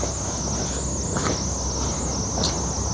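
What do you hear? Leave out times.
Footsteps on concrete at a steady walking pace, over a continuous high-pitched whine and a low steady rumble.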